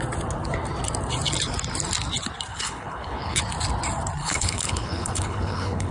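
Handling noise of a phone: cloth rubbing and scraping against the microphone, with scattered small clicks.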